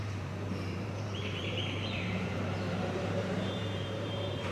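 Steady low hum under even background noise, with a short higher-pitched sound about one and a half seconds in.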